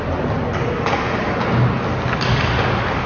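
Ice hockey play: several sharp clacks of sticks and puck scattered over steady arena background noise.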